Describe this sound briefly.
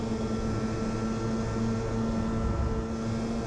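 Snowmobile engine running under way, heard from the sled.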